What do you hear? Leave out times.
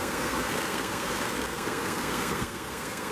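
Heavy rain falling steadily on hard surfaces, a loud even hiss.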